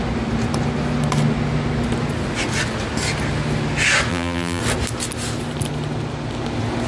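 Scattered light clicks and one short scrape about three and a half seconds in, over a steady low hum.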